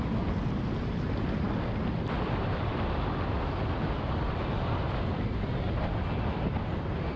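Loud, steady rush of wind buffeting the microphone and water rushing along the hull as a center-console boat runs at speed.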